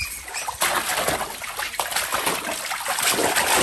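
Water splashing and sloshing in a dog paddling pool as a German shorthaired pointer moves about in it, with a few sharp knocks and the splashing growing louder toward the end.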